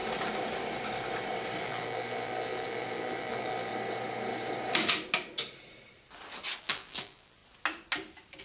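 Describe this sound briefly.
A few clamp clicks.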